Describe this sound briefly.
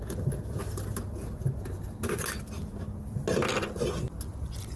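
Small tin Sun Brand No.3500 kerosene lantern being handled: its metal parts click and clink.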